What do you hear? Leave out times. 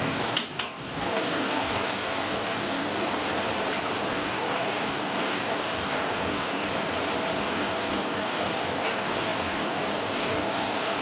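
Steady sizzling hiss of skewered eel fillets grilling over hot charcoal.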